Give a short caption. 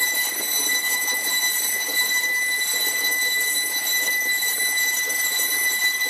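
Multi-spindle CNC router carving wooden panels: the high-speed spindles give a steady, high-pitched whine over the even hiss of the bits cutting wood.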